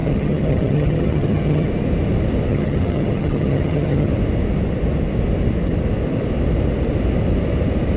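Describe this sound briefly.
Steady low rumbling wind noise on the microphone from the airflow past a paraglider pilot's harness in flight.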